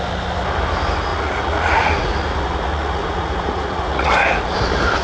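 Steady low rumble and hiss of a breeze on the microphone, with a faint steady electrical hum underneath and two brief soft sounds about one and a half and four and a half seconds in.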